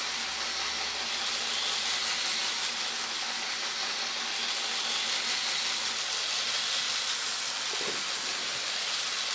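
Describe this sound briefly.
Rokuhan Z-gauge Shinkansen 500 series model train running on its track.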